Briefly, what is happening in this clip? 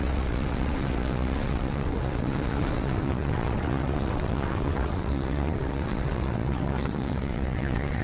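Rental go-kart engine running hard at racing speed, mixed with heavy wind rush on the onboard microphone. The engine note climbs a couple of times as the kart accelerates.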